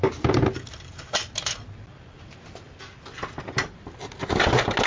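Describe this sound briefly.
Steel tool scraping and picking at flaking rust on an old propane camping stove's sheet-metal top, with many sharp metallic clicks and taps.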